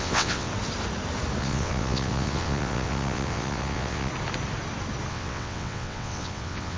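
Steady high-pitched drone of insects, crickets or cicadas, over a low background rumble, with a few footstep clicks about half a second in and near the end.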